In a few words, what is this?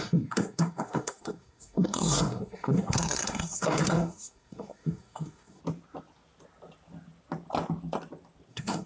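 tape measure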